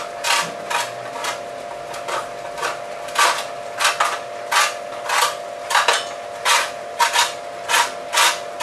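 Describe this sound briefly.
Lemon rind being grated on a metal hand grater for zest.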